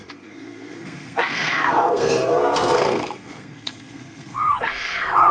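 Bobcat yowling: two long calls about two seconds each, separated by a short gap, each sliding down in pitch.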